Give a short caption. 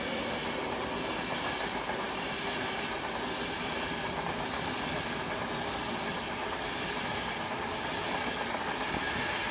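Class 91 electric locomotive hauling an InterCity 225 train through at speed.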